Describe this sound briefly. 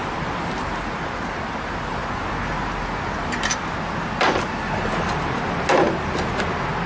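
Ratchet wrench working the head bolts out of a small lawn mower engine.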